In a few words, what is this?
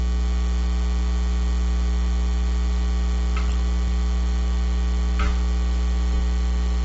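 mains hum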